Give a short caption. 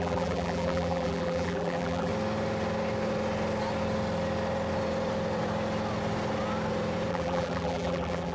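Motorboat engine running steadily at cruising speed, a constant drone over the rush of water and wind.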